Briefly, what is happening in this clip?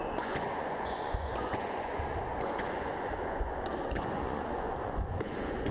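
Squash rallies: sharp cracks of the ball off the racquets and walls, and short squeaks of shoes on the wooden court floor, over a constant noisy din.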